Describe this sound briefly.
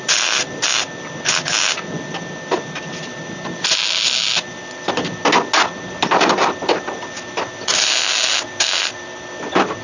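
MIG welder crackling on sheet-steel body panels in a string of bursts.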